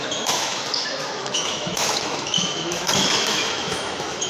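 Badminton rally in an echoing sports hall: three sharp racket hits on the shuttlecock, about a second apart, with short high squeaks of shoes on the court floor between them.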